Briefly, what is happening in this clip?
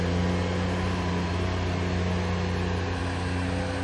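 Ventrac 45RC compact tractor's engine running steadily at an even speed.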